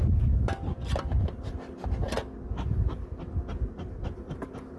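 Scattered clicks and knocks of beehive equipment being handled, the loudest right at the start and a few more in the first two and a half seconds. A faint steady hum of honeybees sits under the later part.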